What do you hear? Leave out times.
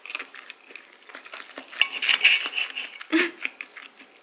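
Knife and fork clinking and scraping on a ceramic plate while an egg wrap is cut and eaten.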